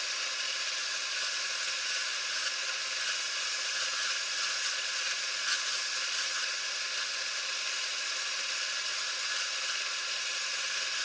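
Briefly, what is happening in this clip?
Wood lathe running steadily with a spindle turning on it.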